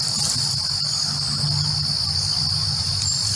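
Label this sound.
insect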